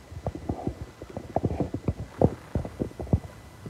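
A toddler sucking and swallowing from a baby bottle close to the microphone: soft, irregular low clicks and gulps, several a second.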